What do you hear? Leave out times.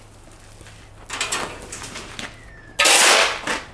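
Steel shovel blade scraping across a concrete slab as it scoops loose dirt.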